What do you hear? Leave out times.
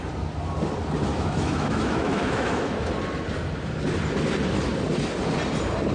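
Norfolk Southern freight train's tank cars rolling past at steady speed, a continuous rumble with the steel wheels clicking and clunking over the rails.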